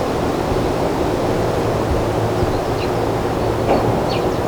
Barwiny, Ruiny - House ruins outside, far from village
13 October 2009, ~15:00